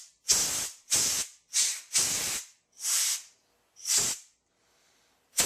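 Short blasts of compressed air from an air nozzle, about eight hissing puffs of under half a second each, irregularly spaced, blowing through a lawn mower carburetor's body and jets to dry them and clear any blockage.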